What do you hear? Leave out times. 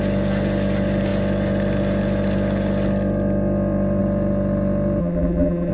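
Electric air compressor running with a steady motor hum, under the high hiss of air and abrasive blasting from a sandblaster gun.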